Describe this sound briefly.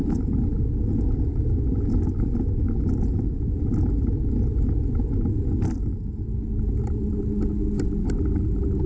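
Steady low wind rumble on the microphone of a camera carried on a moving bicycle, with faint light rattles scattered through it.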